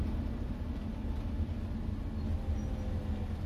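Motorhome driving, heard inside the cab: a steady low rumble of engine and road noise, with a faint whine that slowly falls in pitch near the end.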